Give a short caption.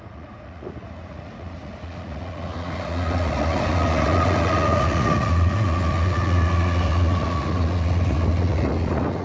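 A double-stack container freight train passing close by. First comes the deep, steady drone of its diesel locomotives, building to a peak.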